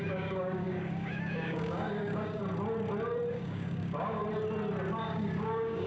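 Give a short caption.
Front-wheel-drive figure-eight race cars' engines idling steadily while stopped together on the track, with indistinct voices over the top.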